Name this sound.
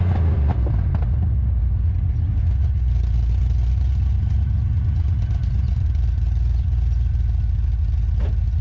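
car engine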